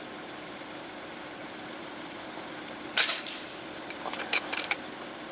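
A single sharp report from a PCP air rifle, the Kalibrgun Argus, about three seconds in. It is followed about a second later by a short run of smaller clicks, over a steady faint hum.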